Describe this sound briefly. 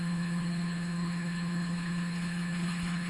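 Electric motor and propeller of an EasyStar 2 RC model plane, heard from an on-board camera: a steady whine over rushing air.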